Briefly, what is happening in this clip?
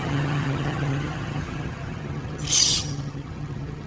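Oriental magpie-robin fledgling giving high-pitched begging calls while it is hand-fed.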